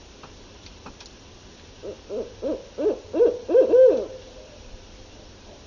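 Barred owl hooting: a quick run of about seven hoots, growing louder, ending on a longer drawn-out note.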